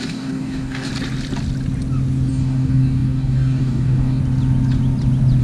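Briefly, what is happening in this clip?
A motor on a bass boat running with a steady low hum that grows louder.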